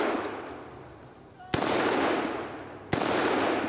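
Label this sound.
rifle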